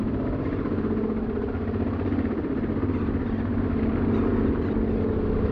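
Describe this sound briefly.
The two Pratt & Whitney R-2000 Twin Wasp radial engines of a de Havilland Canada DHC-4 Caribou drone steadily at approach power as the aircraft comes in to land.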